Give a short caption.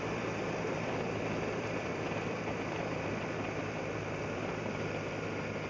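BMW motorcycle engine running steadily while riding, heard from the rider's seat with wind and road rush over it.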